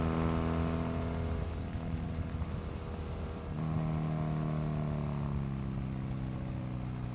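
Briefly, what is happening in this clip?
BMW F800GS parallel-twin engine through a LeoVince slip-on exhaust, accelerating hard through the gears.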